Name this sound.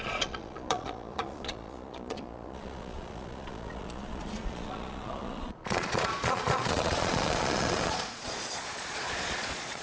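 impact wrench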